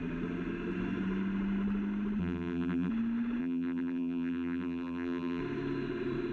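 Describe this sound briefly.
Sport motorcycle engine heard from on the bike while riding: it rises in pitch as it accelerates and falls away as it eases off, again and again.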